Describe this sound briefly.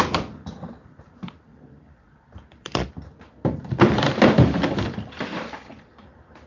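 Indesit condenser tumble dryer's plastic front door pushed shut with a few knocks and clicks.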